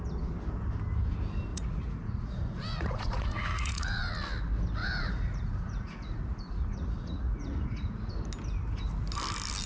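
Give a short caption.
Spinning reel clicking and ratcheting as line is worked.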